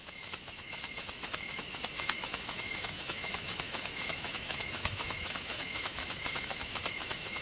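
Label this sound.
cricket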